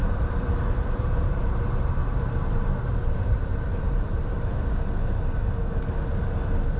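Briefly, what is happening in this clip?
Volvo semi truck driving at a steady speed: a constant low engine and road rumble, with a steady whine that slowly sinks in pitch.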